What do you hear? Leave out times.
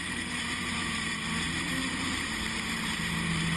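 Piston engine and propeller of a high-wing single-engine light aircraft running at full power through the take-off roll and climb-out, over a steady rush of air.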